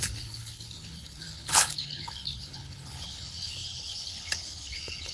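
A few sharp clicks of plastic toy train track pieces being picked up and handled, the loudest about one and a half seconds in, over a steady high buzz of insects in the grass.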